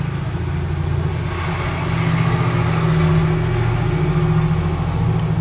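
A motor or engine running steadily with a low hum, a little louder from about two seconds in.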